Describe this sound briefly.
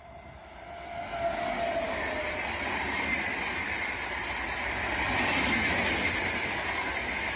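Express passenger train running past at speed.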